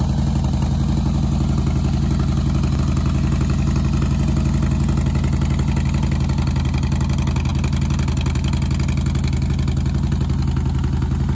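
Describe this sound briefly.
2014 Harley-Davidson Softail Deluxe's V-twin engine idling steadily, with no revving.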